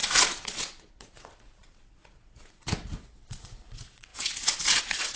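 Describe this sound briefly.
Foil trading-card pack wrapper crinkling and tearing as it is opened, in two bouts.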